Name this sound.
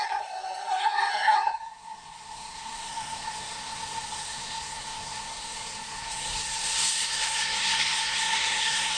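steam locomotive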